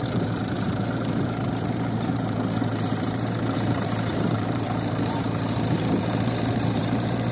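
Engine idling steadily with an even low hum.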